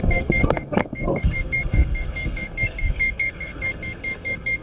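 A custom 5-inch FPV quadcopter's lost-model beeper sounding a steady run of short, shrill beeps, about four a second. This is the alarm that helps locate the drone after a crash. There are two sharp knocks about a second in.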